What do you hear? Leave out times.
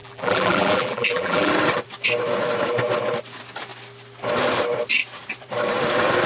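Domestic sewing machine stitching a seam through layers of fabric and foam interfacing.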